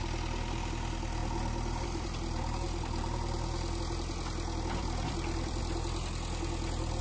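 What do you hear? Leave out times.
JCB backhoe loader's diesel engine running steadily as the loader works through brush, with a couple of short sharp clanks along the way.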